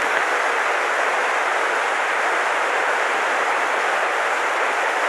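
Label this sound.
waterfall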